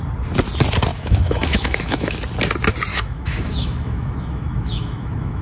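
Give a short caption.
Paper seed packet crinkling and tearing open.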